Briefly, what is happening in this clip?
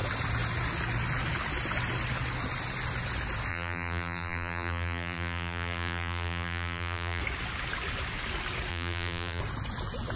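Backyard koi pond's waterfall running steadily, water splashing and trickling into the pond.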